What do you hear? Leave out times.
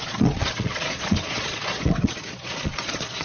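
Tap water running and splashing in a stainless steel sink as a whole raw chicken is rinsed in a metal bowl.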